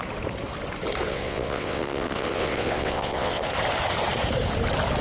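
Shallow river water rushing and splashing over rocks, churned by spawning lake sturgeon; it grows a little louder about one and a half seconds in.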